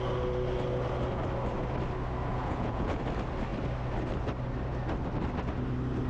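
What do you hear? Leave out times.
Steady engine hum and rushing wind and road noise inside an open-top MG Midget driving at speed.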